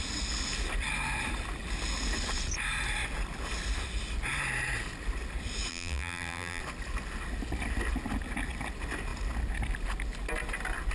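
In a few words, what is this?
paddle stroke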